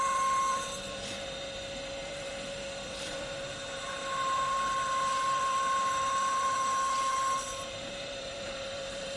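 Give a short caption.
Automatic CNC wood-turning machine for wooden beads and lamp bases, running with a steady whine.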